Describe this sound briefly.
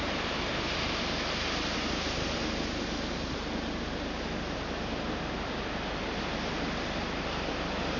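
Atlantic surf breaking and washing up a sandy beach: a steady, loud roar of waves without pause.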